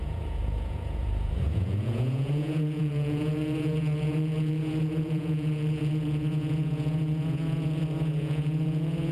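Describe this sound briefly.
MikroKopter multirotor's electric motors and propellers spinning with a low rumble.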